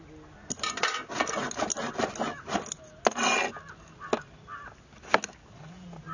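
Knife and tomatoes clattering on a wooden cutting board as tomatoes are handled and cut: a quick run of sharp knocks for about three seconds, then a couple of single knocks.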